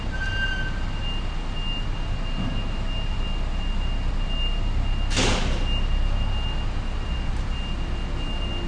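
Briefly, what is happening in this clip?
Alley ambience: a steady low rumble of air-conditioning units and traffic, with a vehicle's reversing alarm beeping in a steady high-pitched series.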